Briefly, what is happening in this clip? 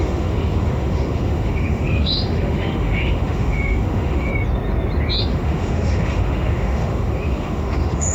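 Several small songbirds chirping and singing, scattered calls all through, over a steady low background rumble.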